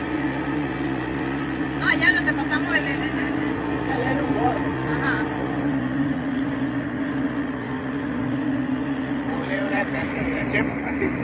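Two-stroke outboard motor driving a small open boat at steady speed, its pitch dropping slightly about halfway through.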